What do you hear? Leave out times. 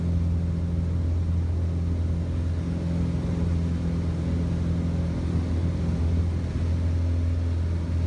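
Cessna Hawk XP's six-cylinder piston engine and propeller heard from inside the cabin, a steady loud drone.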